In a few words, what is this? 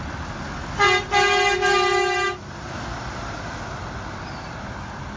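truck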